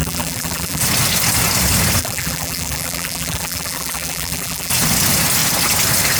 Recorded with a pair of DPA4060s and a Sound Devices MixPre-3.